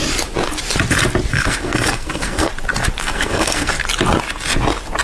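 Close-miked crunching and chewing of soft, powdery frozen ice, a dense run of sharp crackles, with a metal spoon scraping into the block of ice near the end.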